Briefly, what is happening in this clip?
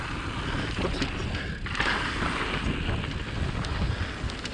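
Wind rushing over the camera microphone and knobby mountain bike tyres rolling fast on a dirt trail.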